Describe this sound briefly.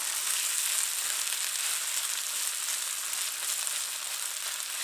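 Rice, peas and carrots sizzling steadily in a hot wok with butter as the rice is stir-fried and broken up with a spatula.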